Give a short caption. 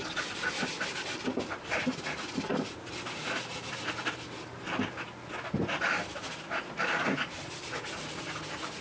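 A cloth rag rubbing finish onto wooden boards in irregular swishing strokes, with a few sharp knocks from the panels being handled.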